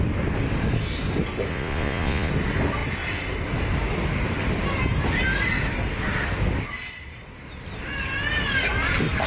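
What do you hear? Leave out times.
Passenger train running, heard from on board through an open window: a steady rumble of wheels on the rails, with high-pitched wheel squeals that come and go.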